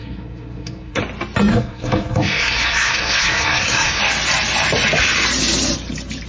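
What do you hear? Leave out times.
A few knocks and clatters of handling at the sink.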